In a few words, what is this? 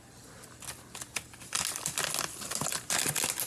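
plastic bag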